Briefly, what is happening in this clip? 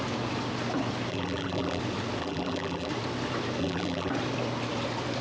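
Water sloshing and trickling in a small tub as gloved hands work bone cutters on a zoanthid rock under the water.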